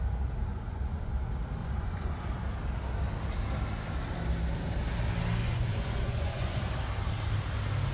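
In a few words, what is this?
background noise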